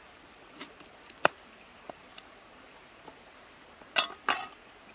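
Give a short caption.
Cleaver chopping through cauliflower stalk onto a wooden chopping block.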